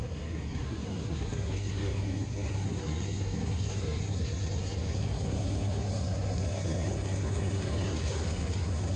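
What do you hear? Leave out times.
Freight train of loaded covered hopper cars rolling past at speed.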